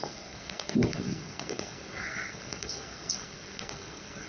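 Dog chewing a plush toy rat: faint, scattered clicks of teeth and jaw working on the toy, with one soft low thump about a second in.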